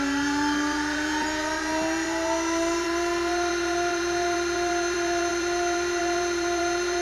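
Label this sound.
CNC spindle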